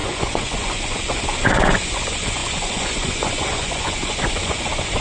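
Horses' hooves walking on a dirt trail, soft irregular footfalls, with one brief louder burst of noise just under two seconds in.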